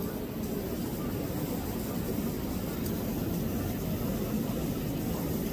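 Steady low rumbling background noise with no distinct event standing out.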